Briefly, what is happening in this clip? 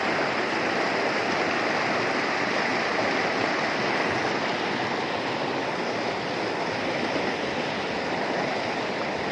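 Shallow mountain river rushing over rocks and boulders in a whitewater riffle: a steady, even rush of running water.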